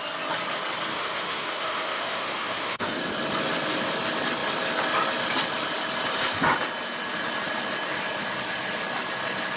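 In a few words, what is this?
sawmill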